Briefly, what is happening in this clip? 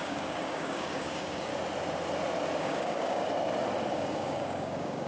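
Bus engine and tyre noise swelling as it passes.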